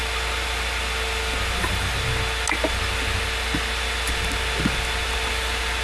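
A few faint, sharp clicks of a computer mouse and keyboard as a password is typed in, over a steady low electrical hum.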